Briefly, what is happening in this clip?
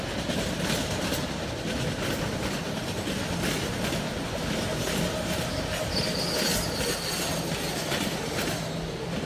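A freight train rolling past at close range.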